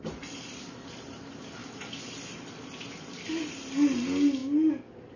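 Kitchen tap running: a steady hiss of water that starts just after the beginning and stops suddenly near the end. A louder wavering hum joins it for its last second and a half.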